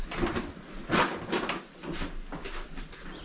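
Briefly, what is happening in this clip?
Scattered knocks, clicks and rustles of household items being handled and shifted about, coming irregularly with no steady sound underneath.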